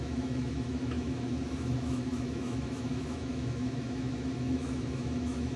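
Steady mechanical hum with one constant tone over a low rumble, like an appliance or fan motor running. Faint short scratches of a felt-tip marker drawing on paper come through now and then.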